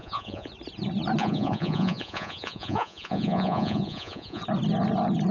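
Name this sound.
chicken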